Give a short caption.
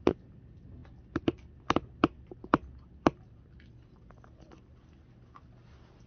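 A dachshund chewing raw chicken.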